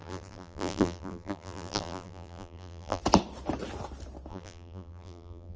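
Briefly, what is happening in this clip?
Cardboard shipping box being handled and pulled open by hand: irregular scraping and rustling with a few sharp knocks.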